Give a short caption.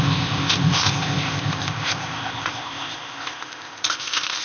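Thick glossy pages of a hardcover album photobook being turned by hand, with paper scraping and sliding and a few sharp flicks as pages fall over.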